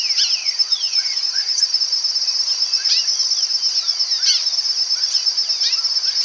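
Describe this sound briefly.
A steady, high-pitched insect trill that pulses finely and never breaks, with many short falling bird chirps scattered over it.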